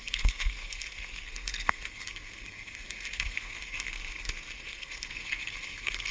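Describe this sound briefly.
Mountain bike rolling over a gravel road: steady tyre noise with rattles and sharp jolts from bumps.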